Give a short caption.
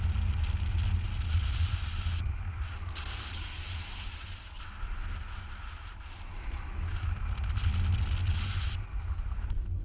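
Wind buffeting a GoPro camera's microphone in paragliding flight.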